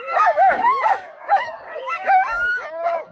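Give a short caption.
A team of sled dogs barking over one another in a dense, continuous chorus of many voices.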